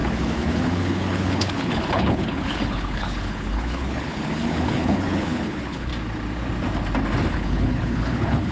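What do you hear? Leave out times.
Heavy diesel engines of a JCB wheel loader and a backhoe loader running and revving while demolishing, with several sharp knocks and clanks.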